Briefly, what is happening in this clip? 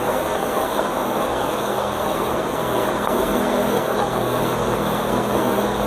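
Steady room background noise: a low hum under an even hiss.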